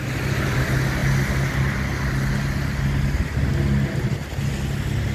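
Chevy Camaro high-output V6 idling steadily through its freshly modified exhaust, a low even drone at the tailpipes.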